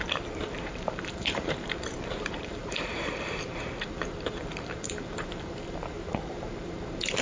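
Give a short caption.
A person chewing and biting into crispy fried boneless chicken wings and fries, with irregular, scattered crunches.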